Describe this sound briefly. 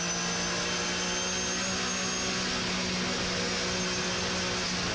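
Porsche 911 GT3 Cup's flat-six engine at race pace, heard from inside the cockpit.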